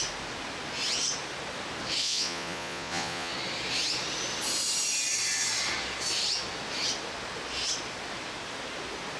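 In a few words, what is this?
magpie chick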